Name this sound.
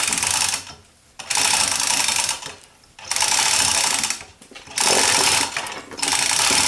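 chain hoist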